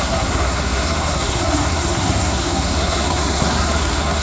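Single-cylinder air-cooled diesel engine, a 10 hp 186FA type, running steadily at high speed while belt-driving a generator. It is throttled up so that the generator is overspinning, turning faster than the builder wants.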